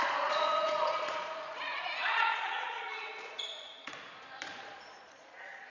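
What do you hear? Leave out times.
Basketball game on a hardwood gym floor: the ball bouncing and sneakers squeaking.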